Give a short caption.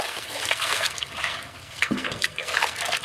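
Hands scrubbing a stingray in a basin of water: water sloshing and splashing.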